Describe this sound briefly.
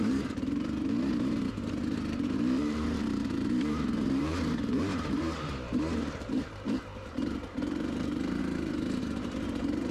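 Dirt bike engine running while riding, its pitch rising and falling constantly with the throttle and gear changes.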